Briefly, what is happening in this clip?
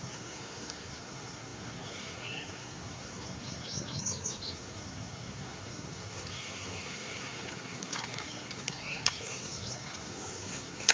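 Outdoor river ambience: birds singing in short, rapid high trills that recur several times, over a steady high insect buzz and a low steady hum.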